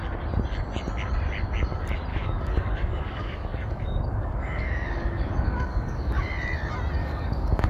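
Birds calling around a lake: short scattered calls, more of them in the second half, over a steady low rumble.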